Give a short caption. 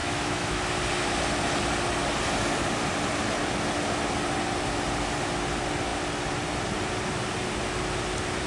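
Steady rush of surf breaking and washing up the beach, with wind buffeting the microphone and a faint steady hum underneath.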